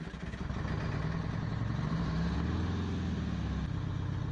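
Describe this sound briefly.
Detroit Diesel 8V92 two-stroke V8 of a 1985 Peterbilt dump truck running, revved up and let back down several times.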